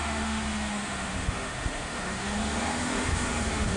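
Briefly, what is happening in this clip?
Small car's engine running under light throttle as it pulls past.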